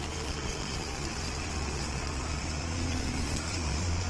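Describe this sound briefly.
Excavator diesel engine running with a steady low drone.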